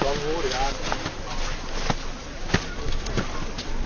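Indistinct voices at first, then several sharp knocks spaced about half a second to a second apart over a low outdoor rumble.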